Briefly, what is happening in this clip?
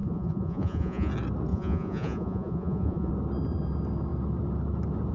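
Road noise inside a moving car's cabin: a steady low rumble of engine and tyres while driving at speed on a highway.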